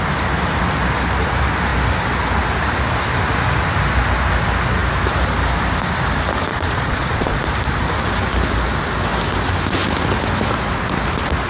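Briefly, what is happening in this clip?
Steady rain-like hissing background noise.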